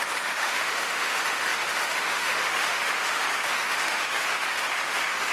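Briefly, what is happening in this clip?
Large theatre audience applauding steadily, a sustained round of clapping.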